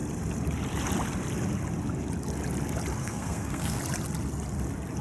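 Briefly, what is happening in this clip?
River water lapping and splashing at the shore, with wind on the microphone coming and going in gusts over a steady low rumble.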